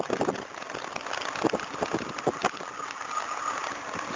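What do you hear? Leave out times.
Wind buffeting the microphone of a camera on a moving bicycle, with rattles and knocks as the bike rolls over a concrete road.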